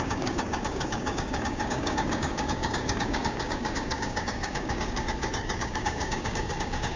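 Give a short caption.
Live-steam scale-model steam locomotive working hard up a grade, its exhaust chuffing in a fast, steady beat.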